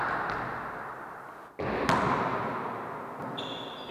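Volleyball play in an echoing sports hall: the ball being struck, with a sudden loud hit just before two seconds in that rings on in the hall's long echo.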